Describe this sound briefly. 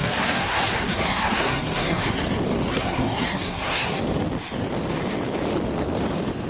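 Rotortec LongRanger radio-controlled scale helicopter flying past, its engine and rotor running steadily.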